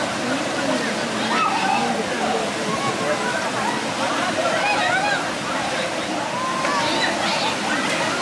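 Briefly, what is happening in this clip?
Many voices talking, calling and laughing over one another, over a steady rush of flowing water, with some sloshing as people move through the pool.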